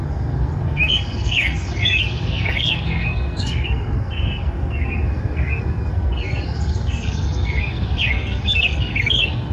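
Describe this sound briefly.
American robin singing.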